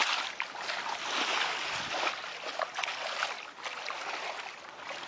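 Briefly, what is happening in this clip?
Splashing and sloshing in shallow, muddy paddy water from wading feet and from hands groping in the water.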